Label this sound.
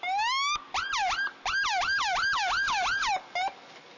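police siren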